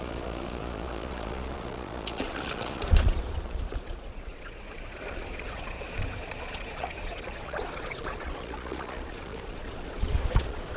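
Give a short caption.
Steady rush of flowing stream water.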